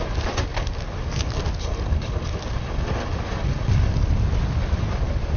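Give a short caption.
Drifting river ice floes grinding and crackling against each other in moving meltwater during the spring breakup of the Amur.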